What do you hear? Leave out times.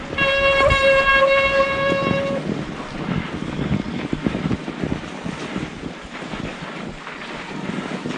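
Bicycle disc brakes squealing with a steady pitched tone in several stretches while braking on a descent on an e-mountain bike.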